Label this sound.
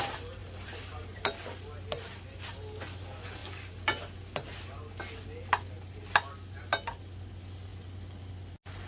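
stirring pan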